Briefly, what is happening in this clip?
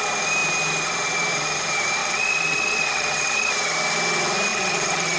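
DEKTON cordless drill turning a core bit through a brick wall at speed: a continuous grinding with a high, steady whine that wavers slightly in pitch.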